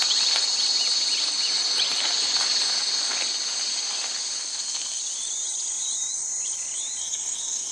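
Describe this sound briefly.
Steady, high-pitched insect chorus of bush crickets, with scattered faint ticks.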